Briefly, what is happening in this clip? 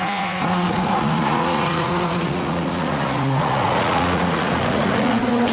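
Rallycross cars racing through a corner, their engines revving up and dropping back again and again through gear changes and lifts, with tyre squeal as the cars slide.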